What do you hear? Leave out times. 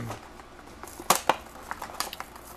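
Plastic blister packaging of a toy monster truck being torn open and handled: scattered clicks and crackles of stiff plastic and cardboard.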